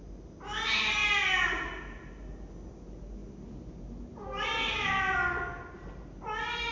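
Domestic cat meowing: three long meows, each falling in pitch toward its end, the last running on past the end.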